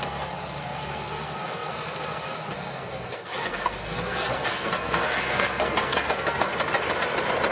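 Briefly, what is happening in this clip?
Shantui SD22F crawler bulldozer's diesel engine running under load as it works its blade through snow and gravel.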